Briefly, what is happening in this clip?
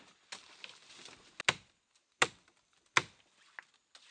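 Wood being chopped with a blade.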